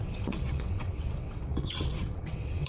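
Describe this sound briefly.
Close-up chewing of Maggi instant noodles, with a fork clicking and scraping on a metal plate as more noodles are picked up, over a steady low hum. A few of the fork clicks are sharper than the rest.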